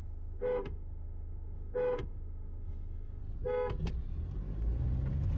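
Car horn sounding three short toots about a second and a half apart, a countdown to start the drag race. Right after the third, the Hyundai Tucson's engine and road noise build up in the cabin as it launches hard in sport mode.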